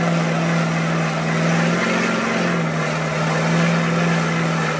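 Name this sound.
truck engine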